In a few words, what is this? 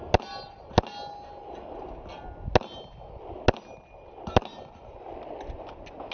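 pistol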